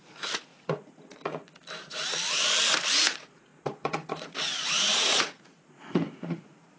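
Cordless drill-driver backing out two screws from an electric skateboard's frame, in two runs of about a second each, its motor pitch sliding as it spins up and slows. Sharp knocks from the board and tools being handled fall before, between and after the runs.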